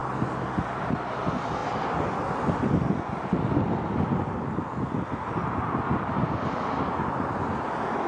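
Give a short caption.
Wind buffeting the microphone over the steady distant noise of a Boeing C-17 Globemaster's four turbofan jet engines as the aircraft moves along the runway.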